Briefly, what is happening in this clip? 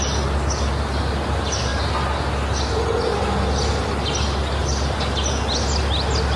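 Outdoor ambience: many small birds chirping and calling over a steady low background rumble.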